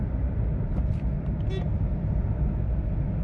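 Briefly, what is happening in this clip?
Steady in-cabin drone of a Suzuki Cultus AGS driving at about 50–60 km/h: its three-cylinder engine and road noise, heavy in the low end.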